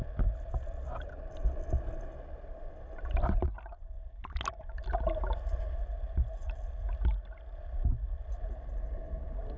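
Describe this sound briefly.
Water rushing and gurgling around a camera held underwater beside a moving boat, with the boat's engine heard through the water.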